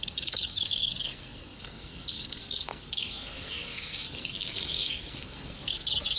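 Small birds chirping in short, high, rapidly trilled bursts, repeating every second or so over faint outdoor background noise.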